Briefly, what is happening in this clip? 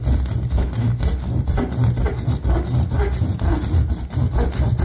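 Hand saw cutting through a plastic-wrapped roll of pink fiberglass insulation in quick back-and-forth strokes.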